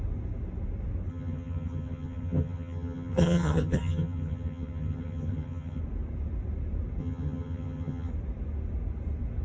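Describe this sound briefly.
Steady low rumble of a car's running engine and road noise heard inside the cabin while it creeps along in queuing traffic.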